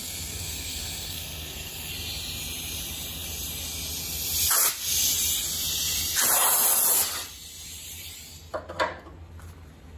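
Compressed air hissing from an air blow gun, steady for several seconds, with two louder blasts about four and six seconds in. It stops, and a couple of light clicks follow.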